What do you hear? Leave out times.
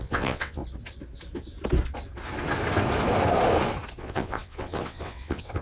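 Light knocks and clicks of hands and a metal profile template working wet plaster on a long moulding mould.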